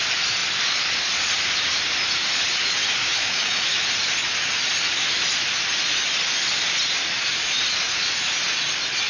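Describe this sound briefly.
Huge migrating flock of birds calling overhead, thousands of voices blurring into one steady, hissing wash of chatter.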